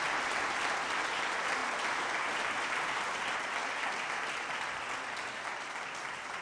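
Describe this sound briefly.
Audience applauding.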